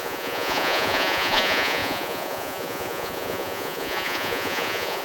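Sea ambience of wind and waves washing around a sailing ship, swelling about a second in and again about four seconds in.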